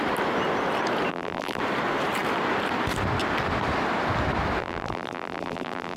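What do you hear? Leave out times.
Steady rushing of wind buffeting an unshielded microphone, with scattered faint clicks.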